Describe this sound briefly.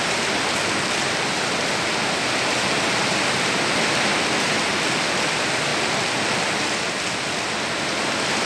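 Heavy rain pouring down through tree foliage in strong wind: a loud, steady hiss that swells and eases slightly.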